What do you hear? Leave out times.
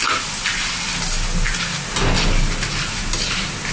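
Flattened rice (chira) deep-frying in hot oil with a steady soft sizzle.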